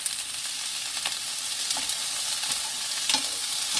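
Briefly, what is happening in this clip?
Sliced onions sizzling in a little oil in a frying pan over high heat, stirred and tossed with two wooden spatulas that scrape and knock against the pan, with a few sharp knocks along the way.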